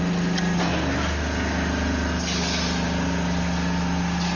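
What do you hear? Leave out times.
Semi-automatic hydraulic crimped wire mesh machine running: a steady motor and pump hum whose tone shifts several times as the load changes, with a few sharp knocks from the machine's working parts.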